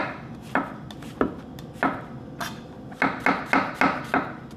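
Chef's knife thinly slicing white button mushrooms on a wooden cutting board: about ten sharp knocks of the blade meeting the board, spaced unevenly at first, then a quicker run of five near the end.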